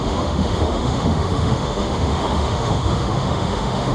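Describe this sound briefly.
Steady rushing noise of water streaming past a moving boat's bow, with wind buffeting the microphone.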